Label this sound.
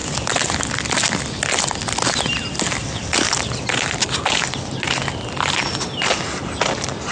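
footsteps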